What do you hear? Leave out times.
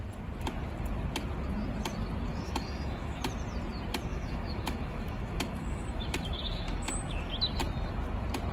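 Outdoor winter ambience.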